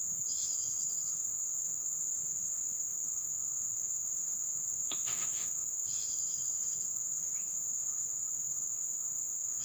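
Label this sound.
insects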